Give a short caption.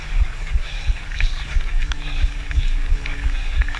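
Mountain bike rolling fast over a loose gravel track: a continuous irregular rattling and thumping of the bike and rider over stones, with sharp clicks of gravel and chain.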